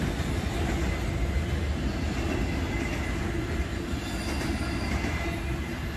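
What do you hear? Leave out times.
Autorack freight cars of a Norfolk Southern mixed freight rolling past: a steady, loud rumble of steel wheels on rail.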